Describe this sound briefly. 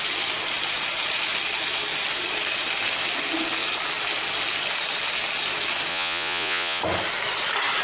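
Meat and oil sizzling faintly in a clay tagine over a gas burner, a steady hiss as the meat starts to sear. A few knocks come over it.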